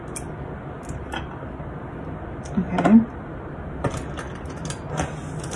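Scattered light clicks and taps of makeup products and brushes being handled and picked through on a table, with a brief hum of voice about two and a half seconds in.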